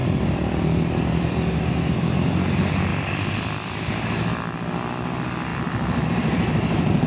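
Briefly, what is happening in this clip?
Airbus A321 jet engines running steadily at low thrust while the airliner taxis, a loud rumble with a faint high whine.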